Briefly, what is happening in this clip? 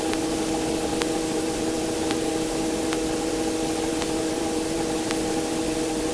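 Robinson R44 helicopter in low flight heard in the cabin: a steady drone of engine and rotors, with a few constant whining tones over an even hiss.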